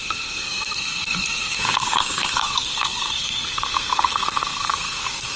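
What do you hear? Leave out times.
Underwater sound on a scuba dive: a few bursts of bubbling from a regulator's exhaled air, over a constant scatter of sharp clicks and crackles. One short loud rush late on.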